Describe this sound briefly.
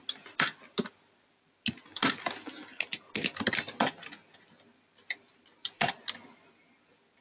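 Typing on a computer keyboard.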